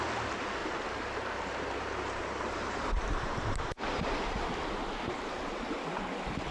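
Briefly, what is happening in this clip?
Steady rush of a flowing trout stream around a wading angler.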